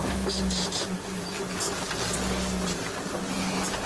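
Small truck's engine running at low speed, heard from inside the cab: a steady low drone whose deeper hum shifts about half a second in and again near the end, with scattered light clicks and rattles.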